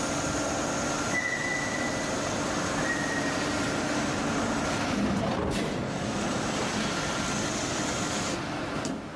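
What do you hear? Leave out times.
Mechanical CNC turret punch press running on thin stainless steel sheet.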